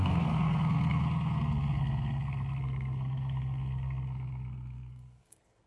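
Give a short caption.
Cold start of a Cadillac CTS-V's supercharged 6.2-litre V8 through Black Widow Neighborhater mufflers.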